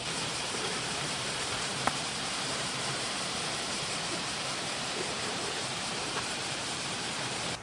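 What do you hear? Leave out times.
Steady outdoor background noise, an even hiss that reaches high up.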